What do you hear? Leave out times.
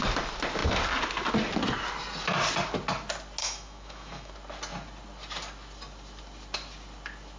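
Thin stainless-steel armor plate being handled at a desk: a string of irregular light metallic clanks and knocks that thin out.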